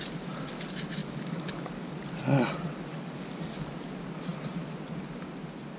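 Fingers digging and crumbling through wet, forked-over muddy sand, with faint scattered crackles and scrapes. A short, louder sound stands out about two and a half seconds in.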